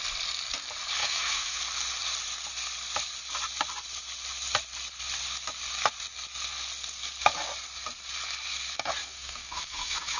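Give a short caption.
Sliced pork sizzling as it fries with garlic in a hot frying pan, a steady hiss.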